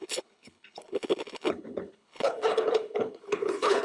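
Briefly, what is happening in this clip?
Kenwood stand mixer's food-processor attachment blending chickpeas into hummus.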